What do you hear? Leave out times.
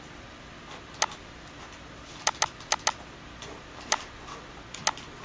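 Computer mouse button clicking while a map is dragged and zoomed: sharp, short clicks at uneven intervals, many in quick pairs of press and release.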